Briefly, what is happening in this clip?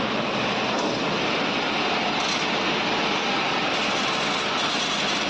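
Tractor diesel engine running steadily under load while it works a front-mounted loader, with a faint steady whine in the noise.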